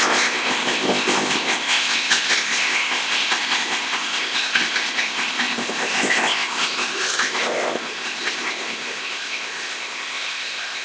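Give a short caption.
Coal train's gondola cars rolling past: a steady rumble of steel wheels on rail with repeated clickety-clack over the rail joints, swelling louder a few times as trucks pass.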